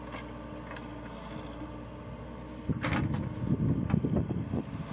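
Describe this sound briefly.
Backhoe loader's diesel engine running steadily while its rear bucket digs in a heap of rock and soil.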